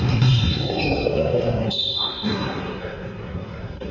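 A basketball being dribbled on a hardwood gym floor, with sneakers squeaking in short high chirps, the longest about two seconds in, and players' voices calling out.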